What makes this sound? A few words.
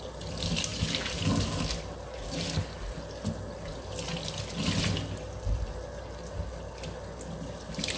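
water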